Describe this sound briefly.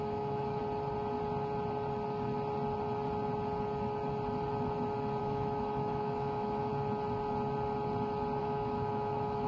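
Vibratory stress relief exciter shaking a large steel casting, giving a steady machine hum: a constant buzzing tone with several fixed overtones and no change in pitch.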